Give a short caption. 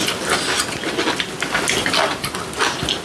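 Close-miked eating.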